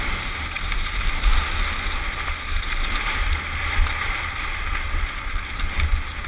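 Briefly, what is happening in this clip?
Wind rumbling on a helmet-mounted camera's microphone during a mountain bike descent, over a steady hiss of tyres rolling on a gravel trail. Scattered small clicks and ticks come from stones and the bike.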